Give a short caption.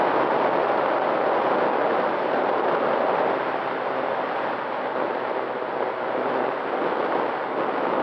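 Radio-controlled Valiant model airplane's motor and propeller running in flight, heard from the onboard camera under heavy wind rush on its microphone.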